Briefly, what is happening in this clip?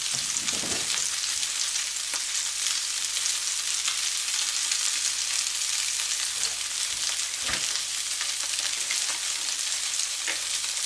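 Beef burger patty sizzling in hot oil in a frying pan: a steady frying hiss with a few louder crackles and pops.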